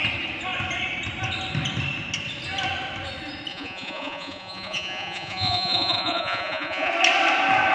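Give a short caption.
A basketball bouncing on a hardwood court, with players' and coaches' voices calling out across a large, echoing gym.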